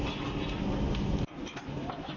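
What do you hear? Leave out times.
Steady factory machinery noise with a low hum, overlaid by frequent sharp metal knocks and clanks as the bolted clamps on a fabric-steaming drum's lid are worked with a hand tool.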